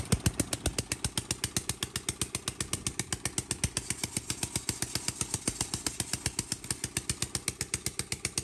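Briggs & Stratton 3 HP single-cylinder four-stroke engine on a rotavator running at a slow idle, firing steadily about ten times a second. It runs without an exhaust silencer, which has not yet been fitted, so each exhaust pulse comes out as a sharp, loud crack.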